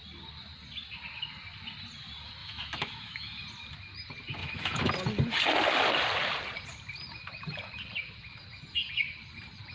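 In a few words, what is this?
cast net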